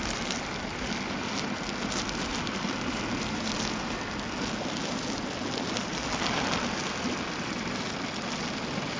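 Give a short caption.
Garden hose with a spray nozzle watering bare soil.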